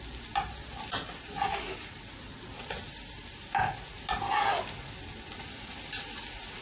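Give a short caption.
Pancake batter frying in hot oil in a frying pan, a steady sizzle.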